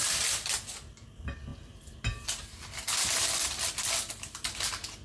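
Baking paper rustling and crinkling under hands pressing marinated meat into a paper-lined metal dish, in two bursts, the longer one near the end, with a single knock a little past one and a half seconds in.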